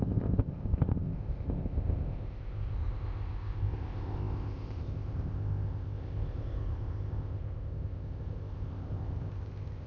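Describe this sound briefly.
Riding a Yamaha NMAX scooter in city traffic: wind rushing over the camera microphone with the scooter's engine and road noise underneath.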